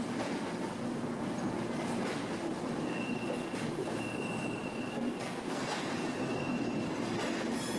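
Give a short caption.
InterCity 225 Mark 4 coaches rolling slowly past on a curved track, with a steady rumble of wheels on rail and irregular clicks as the wheels cross rail joints.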